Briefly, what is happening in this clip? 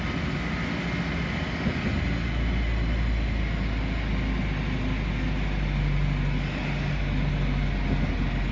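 Vehicle engine running with a steady low rumble.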